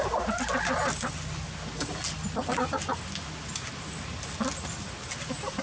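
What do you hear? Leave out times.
Domestic hens clucking softly while feeding on broccoli leaves.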